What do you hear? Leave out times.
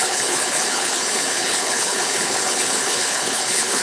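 Silver-melting furnace flame running with a steady rushing hiss.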